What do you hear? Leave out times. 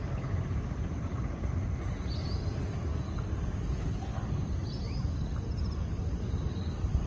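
Evening outdoor ambience: a steady high insect trill of crickets.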